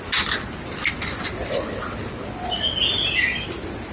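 A few sharp snaps in the first second and a half, then a bird calling with short, falling chirps for about a second.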